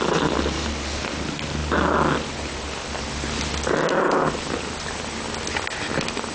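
Domestic cat purring close up, swelling three times about two seconds apart with each breath over a low rumble; it is the mother cat purring while her kittens nurse.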